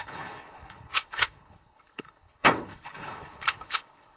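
M26 12-gauge shotgun: a single shot about two and a half seconds in, echoing away. Before and after it the bolt is worked back and forward, giving two sharp metallic clacks a quarter second apart each time.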